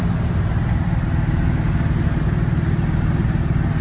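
Late-1960s Chevy C10 pickup cruising steadily, heard from inside the cab: a steady low engine and drivetrain rumble, with a driveshaft that has a freshly replaced U-joint.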